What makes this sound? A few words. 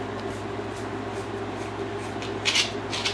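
dog brushing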